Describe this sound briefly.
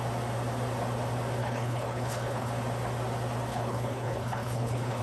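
Steady fan-like mechanical hum, with a few faint knife clicks on a cutting board while ginger is sliced.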